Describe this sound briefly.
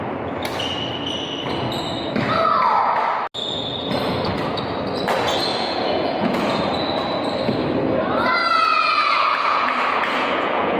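Badminton rally on a wooden indoor court: sharp racquet strikes on the shuttlecock and sneakers squeaking on the floor, all echoing in a large hall.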